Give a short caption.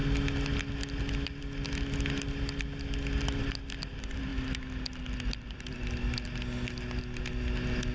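Motorcycle engine running steadily at road speed, with a constant rush of wind and road noise.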